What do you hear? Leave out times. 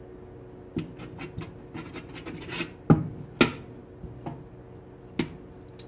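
A metal spoon scraping and knocking against an enamelware roasting pan as stew is served.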